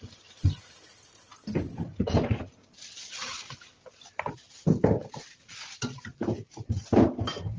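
Water pouring briefly into a stainless steel pot of chopped vegetables, then a plastic slotted spoon stirring them, with irregular knocks and scrapes against the pot.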